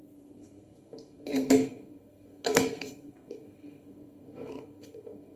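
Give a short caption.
Hands handling a plastic fairy-light controller box and its wire on a table top.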